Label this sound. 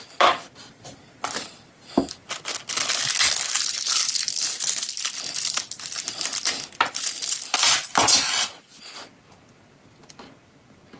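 plastic bag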